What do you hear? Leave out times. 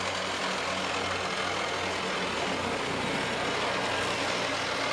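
John Deere F911 front-deck mower's two-cylinder gas engine running steadily as the mower drives across the grass.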